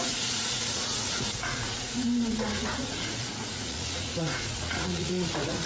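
Mango slices sizzling steadily in hot caramelized butter and sugar in a frying pan. A fork clinks and scrapes against the pan now and then as they are stirred.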